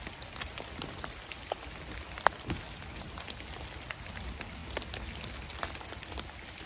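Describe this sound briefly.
Light rain and drips from the trees falling on dead leaves on the forest floor.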